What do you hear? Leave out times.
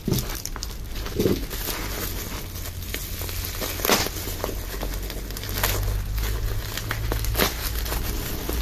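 Bubble wrap crinkling and rustling in the hands while the tape and wrap are cut and torn open with a snap-off utility knife, with four sharp snaps or clicks spread through.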